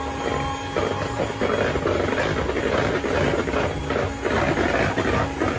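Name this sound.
hand mixer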